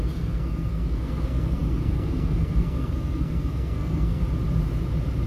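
Road noise inside a moving car's cabin: a steady low rumble of tyres and engine, with a faint steady high hum over it.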